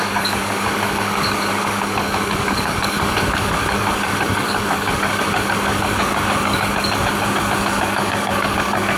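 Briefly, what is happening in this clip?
Komatsu D65PX crawler dozer's diesel engine running steadily under load as the blade pushes soil, with a fast, even clatter of its steel tracks over the engine sound.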